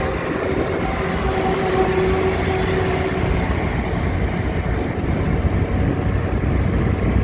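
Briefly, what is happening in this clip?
Steady road and wind noise inside a Maruti Suzuki Eeco van cruising at highway speed.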